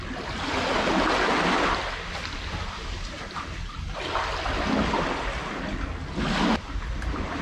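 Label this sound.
waves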